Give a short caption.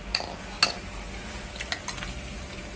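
Minced meat and eggs frying in wide flat steel pans, a steady sizzle, with a dozen or so short sharp clinks of metal pans and utensils scattered through.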